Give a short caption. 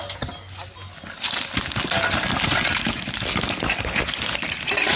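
A flock of goats and sheep moving about.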